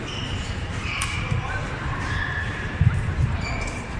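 Badminton rally: sharp racket strikes on the shuttlecock about a second in and again near the end, with sneakers squeaking and thudding on the court floor, over the chatter of spectators in the hall.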